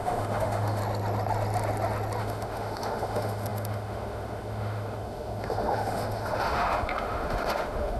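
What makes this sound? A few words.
trolling motor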